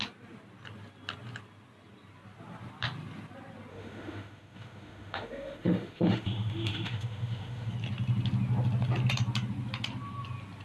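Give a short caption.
Silicone pop-it fidget spinner being pressed.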